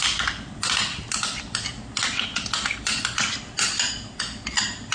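Metal spoon scraping ketchup out of a textured glass bowl, clicking sharply against the glass in a quick, irregular run of taps.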